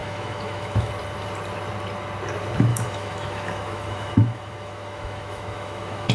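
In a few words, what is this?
bath plug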